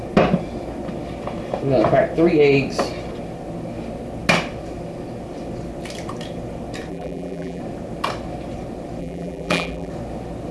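Eggs cracked one at a time on the rim of a small glass bowl: sharp single taps a few seconds apart. Near the start a louder knock, like the glass bowl being set down on a wooden cutting board.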